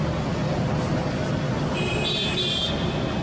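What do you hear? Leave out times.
Dust-storm wind blowing steadily, mixed with city traffic noise.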